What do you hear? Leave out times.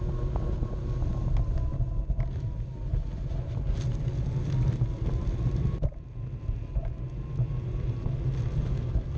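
Onewheel's electric hub motor whining, its pitch drifting slowly up and down with speed, over a steady low rumble of the tyre rolling and wind on the microphone.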